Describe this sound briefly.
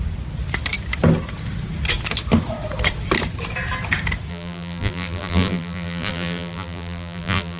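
Utility knife blade cutting and shaving a hard bar of green soap, giving irregular crisp cracks and crunches as pieces break away.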